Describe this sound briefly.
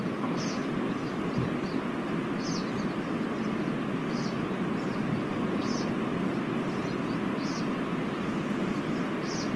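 Wind rushing steadily through conifer trees.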